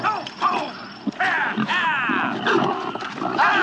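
Several domestic pigs grunting and squealing as they root in a flower bed, with a run of squeals about one and a half seconds in.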